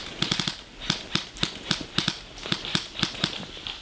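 Airsoft rifle firing single shots in quick, uneven succession, about sixteen sharp cracks in four seconds.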